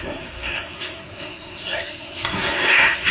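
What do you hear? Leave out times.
Bricklaying: a steel trowel knocking and scraping on hollow clay bricks and mortar as bricks are set along a wall course.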